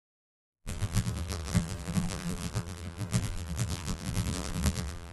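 Rapid, irregular clicking like typing on a keyboard, starting about half a second in and stopping abruptly shortly before the end.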